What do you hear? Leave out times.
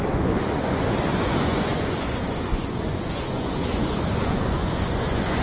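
Ocean surf breaking and washing up the beach, mixed with wind buffeting the microphone: a steady rushing noise.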